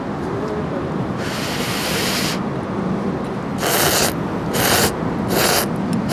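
A woman slurping tantanmen noodles: four loud, short slurps about a second apart, after a softer breathy hiss about one and a half seconds in.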